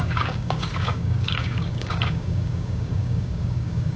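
Plastic water bottle crinkling and clicking as it is handled, a quick cluster of small crackles in the first two seconds, over a steady low hum.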